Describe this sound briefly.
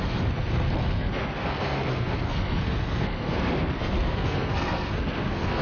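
Wind buffeting the microphone of a camera on a moving motorcycle: a loud, steady rush, heaviest in the low end, that masks the engine.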